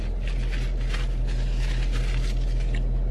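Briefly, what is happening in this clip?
Chewing on a fried chicken sandwich, with scattered short crunches and the rustle of a paper wrapper and napkin, over a steady low hum inside a car.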